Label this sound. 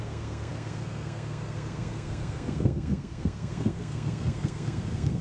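wind noise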